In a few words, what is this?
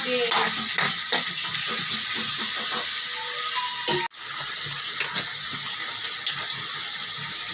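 stir-frying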